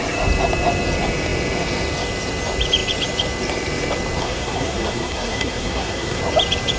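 Bush ambience at a waterhole: birds calling in short quick runs of high notes, twice, over a steady high-pitched tone and scattered short mid-pitched calls.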